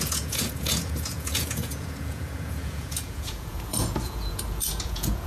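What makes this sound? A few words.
knife chopping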